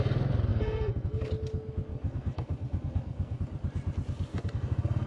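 Small motor scooter engine idling with a fast, even putter, rising slightly near the end.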